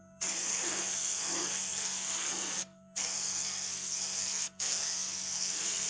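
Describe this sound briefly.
Aerosol spray paint hissing from the can's nozzle in long bursts, stopping and starting several times.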